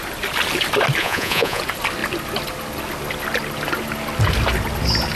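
Footsteps and rustling through thick forest undergrowth, with scattered twig clicks and a sharper snap about one and a half seconds in; a low rumble comes in near the end.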